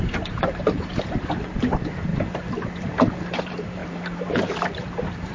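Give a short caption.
Choppy lake water slapping and splashing against a small fishing boat's hull, with wind buffeting the microphone and a steady low hum underneath.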